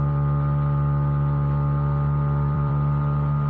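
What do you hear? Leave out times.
The ASW 28-18E glider's sustainer ('turbo') engine running steadily at constant power, heard from inside the cockpit, with an unchanging pitch throughout.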